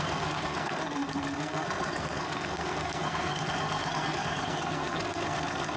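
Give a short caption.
Frister & Rossmann Star 114 electric sewing machine running at speed, stitching through cloth with rapid, even needle strokes.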